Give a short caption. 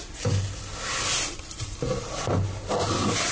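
Paint brush bristles sweeping dust and debris across a wooden stair tread in quick, repeated strokes.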